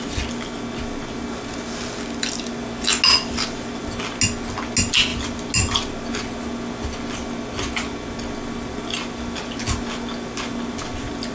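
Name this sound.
fork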